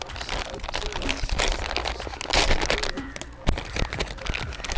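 Clear plastic packaging bag crinkling and rustling as it is handled and pulled open, in irregular crackles with one loud rustle about two and a half seconds in.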